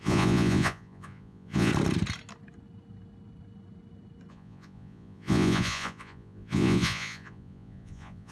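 Brush cutter's small engine being pull-started four times, in two pairs, each pull of the recoil starter turning it over for about half a second without it catching. These are restart attempts after the engine stalled when the throttle was opened.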